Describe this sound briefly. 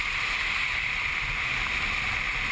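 A 300 hp Pescarolo Le Mans prototype's engine running at speed, with heavy wind rush on an open-cockpit helmet camera.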